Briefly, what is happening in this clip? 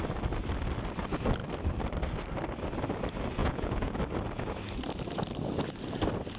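Strong typhoon wind gusting hard against the microphone, a loud continuous rush and buffeting. Traffic passes on the wet road beneath it.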